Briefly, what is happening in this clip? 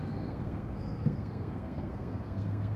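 Open-air athletics track ambience: a steady murmur of distant voices over background noise, with repeated high chirps and a few faint sharp clicks, as runners settle into their starting blocks.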